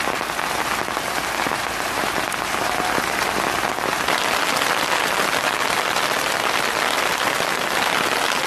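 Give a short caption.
Heavy rain pattering on a camping tent and tarp, a dense patter of individual drops.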